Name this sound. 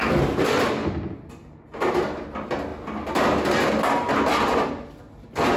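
baking pans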